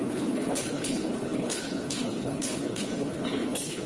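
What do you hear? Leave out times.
Hand hammer striking red-hot steel on an anvil: a rapid, uneven run of sharp ringing metal blows over a steady low rushing noise.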